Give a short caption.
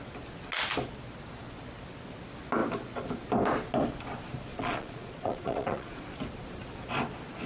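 Irregular clicks, clinks and short rattles of a screwdriver, small screws and the metal case of an old mechanical taximeter being handled and unscrewed.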